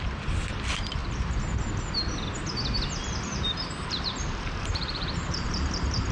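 A songbird singing a run of quick, high, falling chirps from about a second in until near the end, over steady outdoor background noise. A couple of sharp clicks about half a second in come from handling the telescopic fishing rod.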